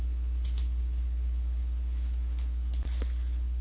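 Steady low electrical hum on the microphone line, with a few faint computer mouse clicks, two a little under a second in and two more about three seconds in.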